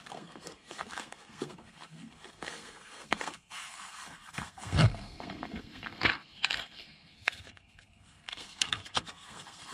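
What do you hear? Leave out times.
Close handling noise of a wiring cable being tucked under floor carpet and along plastic door-sill trim: irregular rustling, scraping and sharp plastic clicks as the trim is pressed and fitted.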